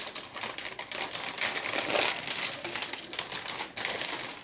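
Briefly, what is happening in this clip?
Clear plastic bag crinkling as plastic model-kit sprues are pulled out and handled.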